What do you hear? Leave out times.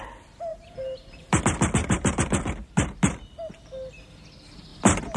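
Rapid, hard knocking on a wooden front door.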